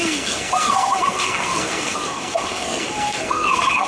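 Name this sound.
bird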